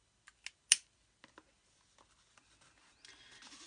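Small hard clicks from a plastic brush pen being handled, a handful of them with one sharper click about a second in, then a soft rustle of canvas and pens near the end.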